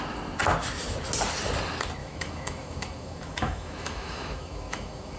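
Pages of a cloth-bound hardcover book being flipped through under the thumb, giving faint, irregularly spaced ticks as pages slip free.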